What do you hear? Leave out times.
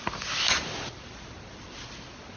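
Personal-size Filofax ring-binder planner being handled and leafed through: paper pages rustling and sharp clicks.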